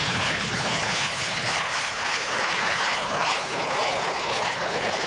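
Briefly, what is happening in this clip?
Harrier GR9A jump jet's Rolls-Royce Pegasus vectored-thrust turbofan running at high power while the jet hovers. It is a loud, steady jet roar.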